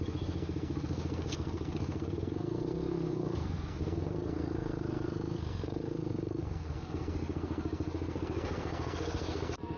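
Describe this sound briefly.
Suzuki GSX-S150's single-cylinder engine running at idle through a loud aftermarket SARP exhaust.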